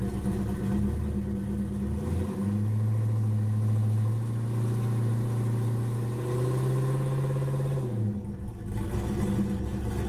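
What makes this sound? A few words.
car engine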